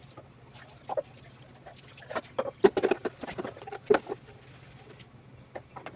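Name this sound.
dishes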